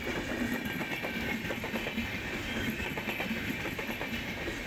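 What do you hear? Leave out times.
Indian Railways passenger coaches passing close by at speed, with a steady rumble and the clickety-clack of the wheels running over the track.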